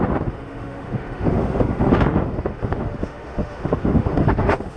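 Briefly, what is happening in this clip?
Road and wind noise inside a moving vehicle: wind buffeting the microphone over the drone of the engine and tyres, with frequent rattles and knocks.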